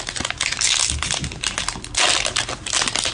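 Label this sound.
card pack wrapper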